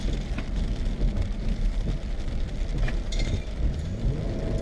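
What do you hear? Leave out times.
Vehicle interior noise while driving on a rough dirt track.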